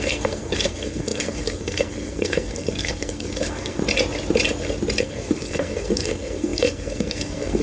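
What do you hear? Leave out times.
A dog lapping liquid from a ceramic mug.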